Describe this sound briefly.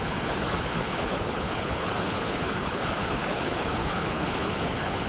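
Heavy sea surf breaking and rushing ashore: a loud, steady roar of waves.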